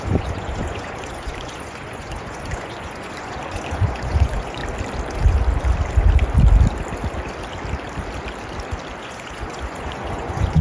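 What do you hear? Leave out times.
Low gusts of wind on the microphone over a faint hush.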